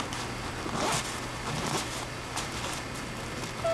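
A dress zipper being pulled by hand in several short zips, the longest about a second in.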